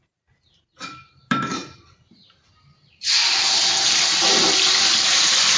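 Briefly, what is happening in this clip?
Ground chili and shallot spice paste frying in hot oil in an aluminium wok.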